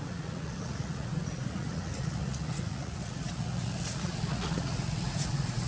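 A steady low mechanical hum, like an engine running nearby, with scattered faint crackles from about one and a half seconds in.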